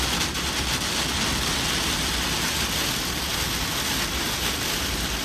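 Heavy rain pelting the windshield and roof of a moving vehicle, a steady dense hiss over the low rumble of the engine and road.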